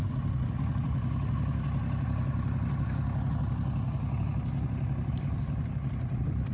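Bass boat outboard motor running at low, idle-zone speed: a steady low rumble.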